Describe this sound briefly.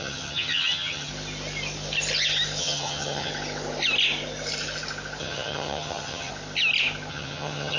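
Wild birds calling at a waterhole.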